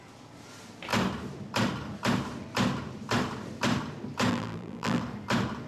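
Souvenir medal engraving machine stamping characters into a commemorative medal, the date being punched in. A series of about nine sharp metallic strikes, nearly two a second, starting about half a second in.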